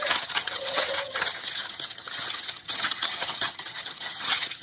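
Small clear plastic bags of diamond-painting drills crinkling and rustling as they are picked up and handled.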